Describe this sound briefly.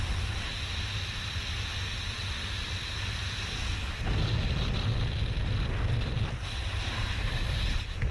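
Freefall wind rushing loudly over the microphone of a skydiver's first-person camera.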